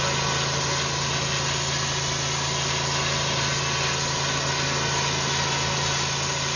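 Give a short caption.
Twin-headed turbo lance of a pressure washer blasting block paving: a loud, steady hiss of high-pressure water over the constant drone of the pressure washer's engine.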